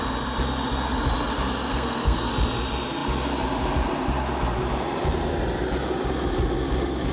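Small turbine engine of a radio-controlled model jet running, a high whine over a steady loud rush, as the jet taxis close by. Midway the whine slowly rises in pitch and then falls again.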